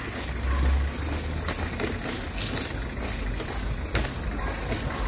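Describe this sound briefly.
Outdoor street ambience.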